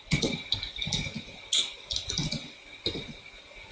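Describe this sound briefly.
Typing on a computer keyboard: faint, irregular key clicks in short clusters as a command is typed.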